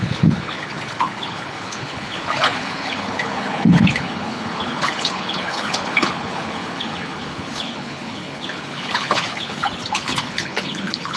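A mink swimming in a shallow pool of water: small splashes and drips, with a few dull bumps, the strongest about three and a half seconds in.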